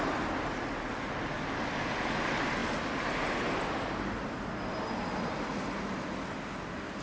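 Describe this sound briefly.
Road traffic: vehicles passing on the street in swells.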